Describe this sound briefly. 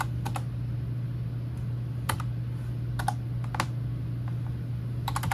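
Typing on a computer keyboard: irregular clicks in short clusters as commands are keyed into a text console, over a steady low hum.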